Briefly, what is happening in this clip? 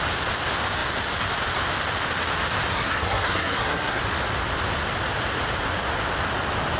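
RS-25 liquid-hydrogen/liquid-oxygen rocket engine firing steadily during a static test: a continuous, even rush of noise that does not change.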